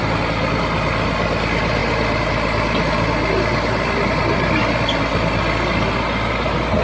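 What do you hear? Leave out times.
Caterpillar D6G crawler dozer's diesel engine running steadily while the machine drives.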